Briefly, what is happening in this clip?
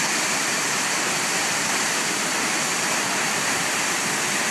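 Waterfall plunging into a pool, running high after heavy rain: a loud, steady rush of falling water.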